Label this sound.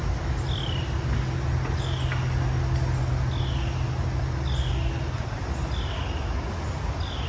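animal call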